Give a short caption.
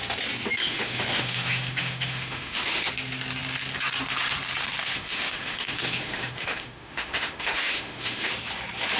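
Clear plastic cling film being pulled off its roll and wrapped around a log, with irregular crinkling and rustling of the plastic and a few sharp knocks.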